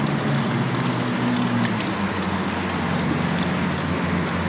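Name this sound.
garden fountain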